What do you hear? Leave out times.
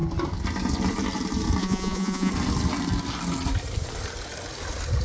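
Water gushing from an outdoor tap through a cut plastic bottle into a large metal pot, filling it.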